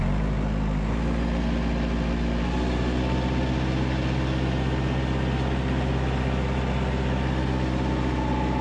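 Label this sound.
tractor engine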